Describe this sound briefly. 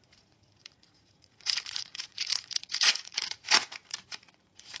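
The wrapper of a 2014-15 Upper Deck Series 1 hockey card pack being torn open and crinkled by hand.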